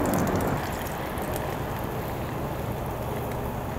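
Beer-battered corn dog deep-frying in hot vegetable oil in a cast-iron Dutch oven: a quiet, steady sizzle with faint scattered crackles.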